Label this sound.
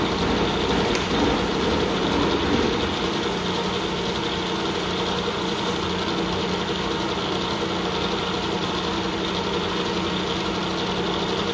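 milling machine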